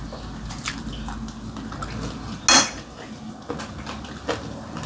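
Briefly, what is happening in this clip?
Metal cutlery scraping and tapping on a glass plate while eating.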